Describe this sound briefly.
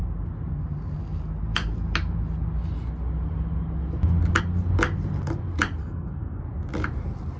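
Small kitchen knife cutting an onion on a wooden cutting board.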